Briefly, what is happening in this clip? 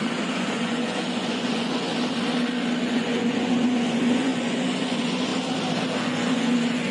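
A motor running steadily, with an unchanging low hum and hiss.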